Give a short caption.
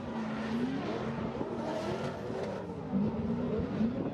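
Drift cars' engines revving up and down again and again in a tandem drift, over the hiss of tyres spinning and smoking.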